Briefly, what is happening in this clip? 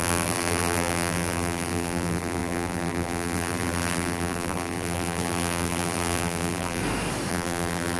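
Wind on the microphone and water rushing past the hull of a harbour ferry under way, over a steady low drone from the boat.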